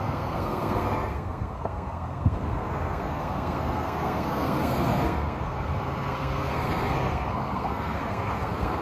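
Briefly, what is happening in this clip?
Expressway traffic.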